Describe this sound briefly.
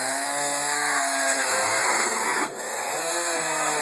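Stihl chainsaw running and cutting into a wooden dresser, its engine pitch sagging and recovering again and again as the chain bites.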